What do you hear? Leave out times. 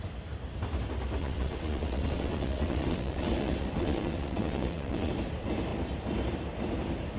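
Freight train of EH200 electric locomotive and Taki 43000/Taki 1000 tank wagons passing at high speed, its wheels clattering over the rail joints in an even, rapid clickety-clack.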